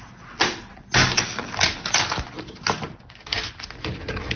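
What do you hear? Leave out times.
Plastic snap clips of a Dell Inspiron 15 3525's LCD front bezel clicking and popping loose as the bezel is pried off by hand.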